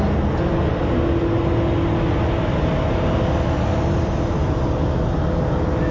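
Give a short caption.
Steady machine drone with a constant low hum, from equipment running on an airport apron.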